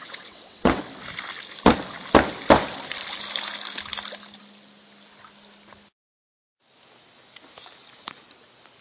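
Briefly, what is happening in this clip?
Glock 26 9mm pistol fired underwater, held just below the surface.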